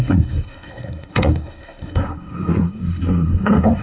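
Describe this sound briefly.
Hollow plastic knocks and clunks as a wheeled kayak trolley is stowed in the front hatch of a plastic sit-on-top kayak.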